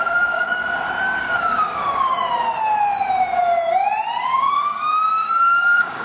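Police vehicle siren wailing: a slow rise, a long fall and a rise again, breaking off briefly near the end before starting over.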